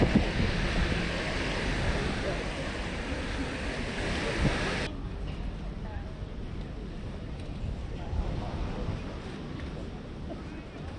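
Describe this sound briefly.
Beach ambience.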